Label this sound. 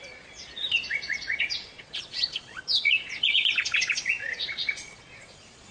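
bird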